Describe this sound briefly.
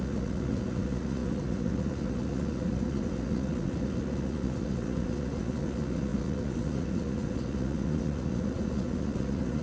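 LiAZ-5292.22 city bus heard from inside the passenger cabin: the diesel engine idles steadily while the bus stands.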